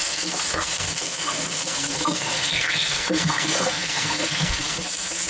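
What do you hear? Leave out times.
Kitchen tap running steadily into the sink while green peppers are rinsed by hand under the stream.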